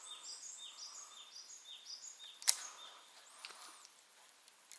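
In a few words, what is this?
bird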